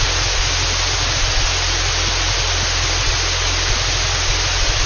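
Loud, steady static hiss with a low hum underneath, unchanging throughout.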